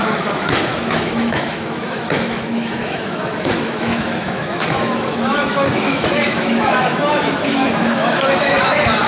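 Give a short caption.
Sharp cracks of escrima fighting sticks striking in a bout, scattered singly and in quick pairs, heard over the steady chatter of voices in a large hall.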